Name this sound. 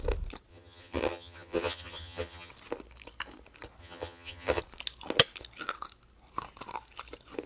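chewing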